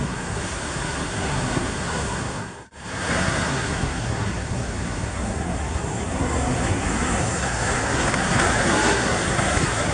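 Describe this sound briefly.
Waves breaking on the beach, with wind noise on the microphone.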